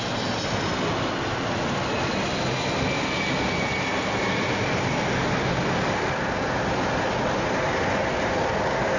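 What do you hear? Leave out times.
Boeing 747-400 jet engines passing low on landing approach.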